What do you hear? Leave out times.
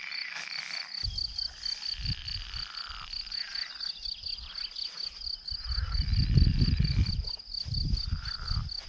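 Frogs calling from a small pond, repeated rising-and-falling croaks, over a steady fast high chirring of insects.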